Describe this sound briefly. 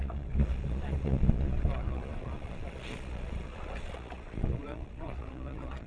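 Wind buffeting the microphone aboard a boat over a steady low rumble, with people's voices calling out briefly now and then.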